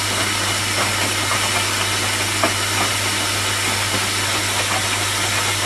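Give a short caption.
Hoover front-loading washing machine tumbling wet laundry in its drum on a short Refresh wash: a steady motor hum and wash noise.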